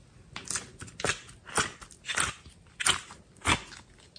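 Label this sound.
slime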